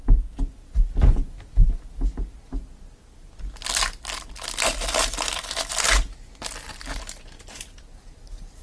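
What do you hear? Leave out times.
Foil trading-card pack wrappers being torn open and crinkled, in three stretches of crackling. Between them comes a run of sharp clicks and knocks, louder than the crinkling, as the packs and cards are handled.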